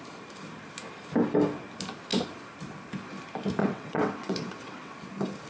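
Silicone spatula stirring and scraping a thick powdered-sugar lemon glaze around a glass mixing bowl, with irregular light knocks and scrapes against the glass, a few of them close together in the middle.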